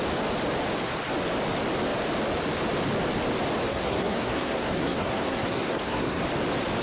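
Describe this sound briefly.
A continuous barrage of hand-lit firecrackers going off so densely that the bangs merge into one steady, unbroken crackling noise.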